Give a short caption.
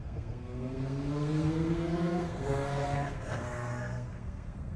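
Electric-powered Ugly Stick RC model airplane flying past.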